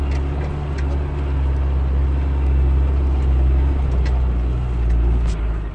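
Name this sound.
truck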